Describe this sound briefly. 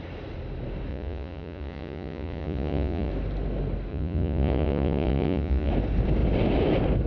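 Wind rushing over the microphone of a camera mounted on the bonnet of a moving car, over a low rumble of the car driving along the road.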